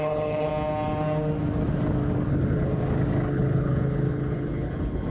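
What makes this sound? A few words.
ship horn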